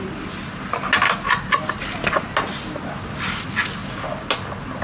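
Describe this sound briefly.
Scattered sharp clicks and knocks of hand tools and plastic body panels being handled while taking apart a Yamaha Aerox 155 scooter, in small clusters, over a steady low hum.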